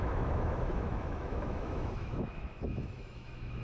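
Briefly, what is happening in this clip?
Electric motorbike riding at speed: heavy wind rush on the camera microphone with a motor whine that rises slowly in pitch as the bike accelerates.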